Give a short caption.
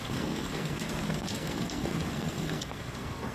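Rain falling on the sea and the boat.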